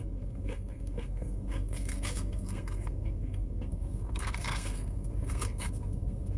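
Close-up eating sounds: chewing a cracker, with small clicks and crackles of a plastic takeout container being handled and a brief rustle about four and a half seconds in, over a steady low hum of the car cabin.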